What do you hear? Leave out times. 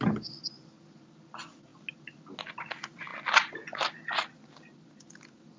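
Small wet mouth noises and light clicks as bourbon is tasted from a glass.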